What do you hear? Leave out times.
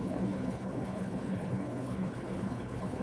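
CNC vertical lathe turning a large SS450 steel separator drum, the insert cutting the rim: a steady, loud machine hum with a few held tones.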